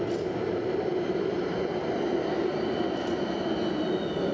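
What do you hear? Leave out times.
Transtech Artic low-floor tram rolling past close by.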